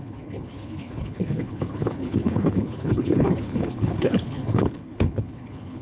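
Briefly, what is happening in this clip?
Irregular clatter and knocks of utensils and food containers being handled, tongs against a steel mixing bowl and plastic tub, over a steady hiss.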